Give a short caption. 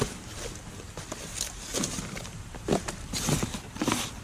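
Cardboard box flaps and plastic trash bags rustling, crinkling and scraping as they are rummaged through by hand, in irregular short bursts with a few knocks.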